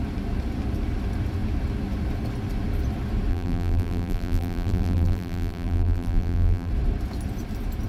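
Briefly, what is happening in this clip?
Steady low rumble of a vehicle driving on beach sand, heard from inside the cab: engine and tyre noise.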